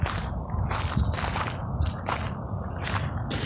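Wind rumbling on a phone's microphone outdoors, with scattered clicks and rustles from the phone being handled and moved while walking.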